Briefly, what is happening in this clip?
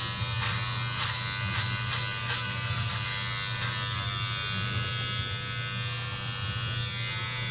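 Braun All-in-One Series 5 trimmer running steadily against the scalp, buzzing as it cuts head hair.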